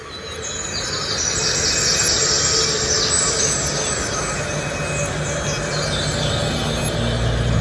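Outdoor ambience of high-pitched chirping calls over a steady hiss, busiest in the first few seconds. A low hum comes in near the end.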